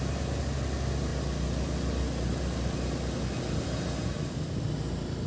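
Heavy truck's diesel engine running as it drives along. It makes a steady low hum whose note shifts a little about halfway through.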